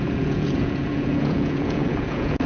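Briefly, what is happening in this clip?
Motorcycle engines running at road speed, with wind rush on the microphone.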